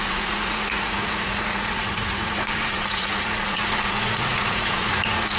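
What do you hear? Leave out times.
Snake gourd rings coated in a gram-flour, rice-flour and cornflour batter deep-frying in hot oil.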